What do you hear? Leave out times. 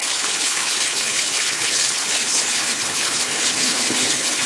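Rainwater overflowing a gutter and pouring into grass, a steady splashing with rain falling around it.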